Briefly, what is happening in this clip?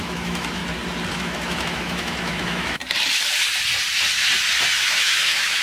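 HO scale model diesel locomotive running along the track with its motor and gears humming steadily.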